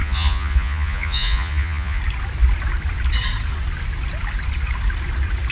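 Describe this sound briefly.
Shallow woodland brook babbling steadily.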